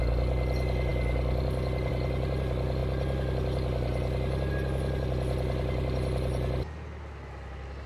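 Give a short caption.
HSM 904 skidder's 6.7-litre, 150 hp engine running steadily under load as the machine travels, heard close up on the machine.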